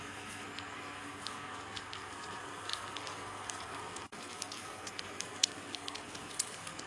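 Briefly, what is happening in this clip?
Steady kitchen background hum, with light clicks and rustles as gloved hands handle pieces of steamed pitha on a plate.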